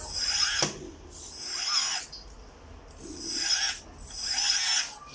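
Hydraulic pump and valves of a 1/14 scale RC skid steer loader whining in repeated rising surges, several times, as the hydraulic cylinders work the loader bucket.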